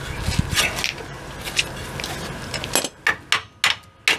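Sharp metal clicks and taps as the old brake wheel cylinder is worked off the truck's rear brake backing plate: a few scattered taps, then five loud clicks in quick succession about two and a half seconds in.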